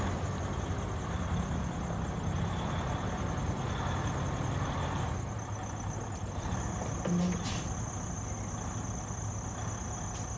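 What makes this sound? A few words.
truck engine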